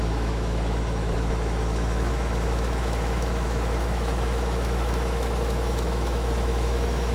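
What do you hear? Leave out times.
Orchard tractor's diesel engine running steadily, heard up close from on the tractor.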